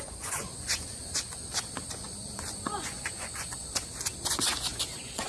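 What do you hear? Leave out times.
Tennis rally.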